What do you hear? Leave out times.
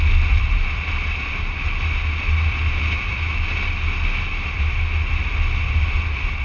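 Wind buffeting the microphone of a camera mounted on the outside of a moving car: an uneven low rumble that swells and eases, over steady driving noise.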